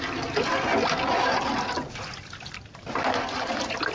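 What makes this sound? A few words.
water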